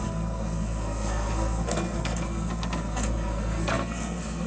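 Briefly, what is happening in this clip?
Diesel engine of a JCB backhoe loader running steadily under load as it digs and swings its bucket of soil, with a few sharp knocks spread through.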